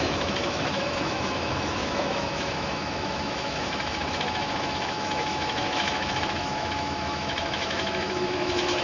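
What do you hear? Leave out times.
Cabin noise inside a Boeing 787-9 taxiing on the ground.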